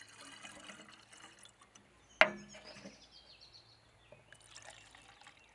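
Water poured from a plastic graduated cup into a glass bottle, then a single sharp knock about two seconds in, then water poured from a glass bottle into the plastic cup, filling it.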